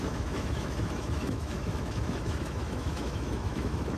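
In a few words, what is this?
jaw crusher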